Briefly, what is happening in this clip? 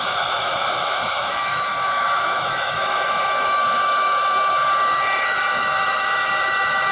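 Handheld electric heat gun running steadily: a hiss of blown air with a constant whine.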